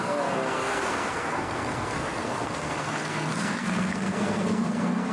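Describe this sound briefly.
Maserati Coupé's V8 engine running as the car turns.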